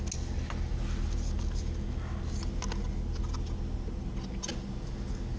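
Light metallic clicks and ticks of a socket wrench turning the screws of worm-drive hose clamps on aluminium radiator hose necks, tightening them to 21 inch-pounds. A sharper click comes about four and a half seconds in, over a steady low hum.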